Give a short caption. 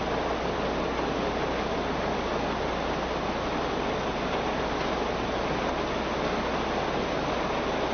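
Steady, even hiss of background recording noise.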